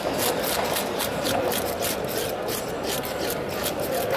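A hand scaler scraping the scales off a whole fish in quick, repeated strokes, several a second.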